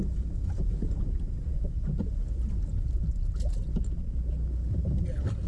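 Steady low rumble of wind on the microphone and water around a bass boat, with a few faint knocks and clicks from the angler moving on the deck.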